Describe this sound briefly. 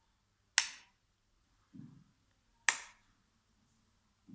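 Plastic two-way rocker wall switches being flipped by finger.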